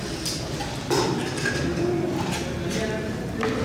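Two sharp clicks, about a second in and again near the end, from test-lead clips and cables being handled while they are connected to batteries, over faint room noise.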